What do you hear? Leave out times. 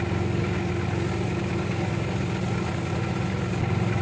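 Band sawmill running steadily as its blade saws through a log, a constant machine drone with a fixed pitch throughout.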